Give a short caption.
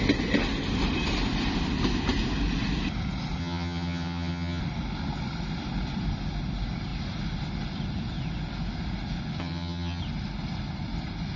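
Freight train of tank-container wagons passing close, wheels clattering over the rail joints with a heavy rumble.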